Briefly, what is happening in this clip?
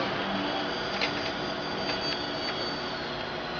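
Small indoor 3D RC airplane's electric motor and propeller whining steadily at a high pitch.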